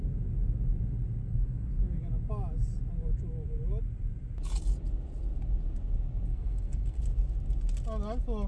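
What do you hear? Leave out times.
Steady low rumble of a car's engine and tyres heard from inside the moving car.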